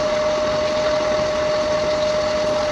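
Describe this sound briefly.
Old metal lathe running, its cutting tool turning a bronze workpiece, with a steady whine over machining noise.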